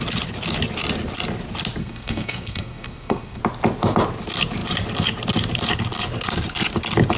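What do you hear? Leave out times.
Small hex driver tightening the servo mounting screws on an RC car's radio tray, drawing the rubber servo grommets down.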